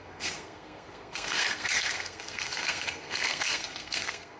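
Ice cubes clinking and clattering against a glass bowl and a metal spoon as they are scooped out to add to glasses of sharbat, in several bunches of sharp clinks.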